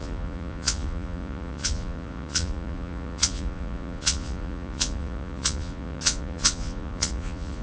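A computer mouse button clicks about ten times, one sharp click every half second to a second, as the randomize button is pressed over and over.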